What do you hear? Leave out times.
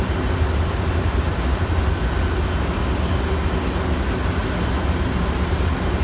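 Ship's engine-room machinery running: a loud, steady, deep drone with a constant hum over it, unchanging throughout.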